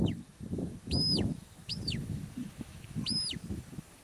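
Shepherd's herding whistle giving commands to a working sheepdog. There is a quick pair of short high notes, then three separate arched notes, each rising, holding and falling.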